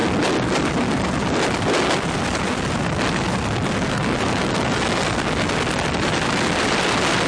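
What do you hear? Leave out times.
Strong wind rushing over the microphone.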